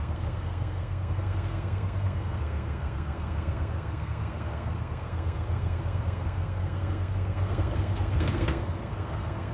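Steady low rumble of a bus's engine and running gear, heard from inside on the upper deck while it drives. There are a few brief clicks about seven and a half seconds in.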